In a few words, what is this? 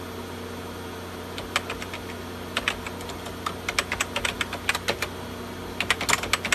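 computer keyboard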